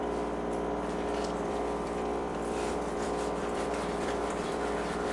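Steady hum of a running motor or appliance, with faint scraping as a knife works the skin off a striped bass fillet.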